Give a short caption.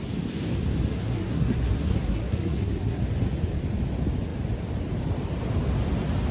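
Heavy ocean surf breaking and washing up a sandy beach, a steady roar with wind buffeting the microphone.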